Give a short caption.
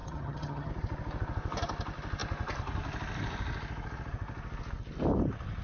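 A vehicle engine idles steadily with rapid, even firing pulses.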